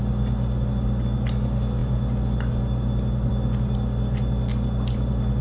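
Steady low hum of room tone, with a few faint soft clicks from chewing a bite of avocado toast with fried egg.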